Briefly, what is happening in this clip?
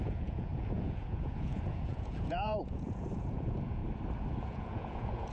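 Wind rumbling steadily on the microphone from a kayak on open water.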